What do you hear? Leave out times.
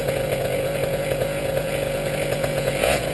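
Small engine running steadily at one even speed.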